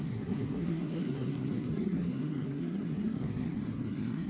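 Motorcycle engine running steadily, with no change in revs.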